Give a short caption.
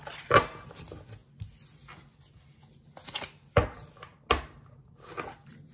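A tarot deck shuffled by hand.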